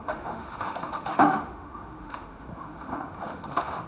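Tracked excavator with a demolition grab tearing into a wrecked building: wood and metal crunching and clattering over the machine's steady engine hum, with one loud crunch about a second in and a few sharper knocks near the end.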